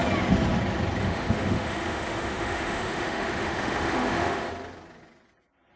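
A bus driving past, its engine and tyre noise loudest at first and easing as it moves away. The sound then fades out about five seconds in.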